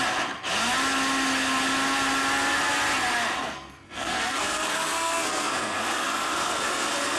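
Small electric spice grinder running at full speed, grinding toasted spices and sesame seeds into a Sudanese dagga mix. The motor whine is cut twice, briefly about half a second in and again about three and a half seconds in, sagging in pitch before the cuts and picking straight back up each time.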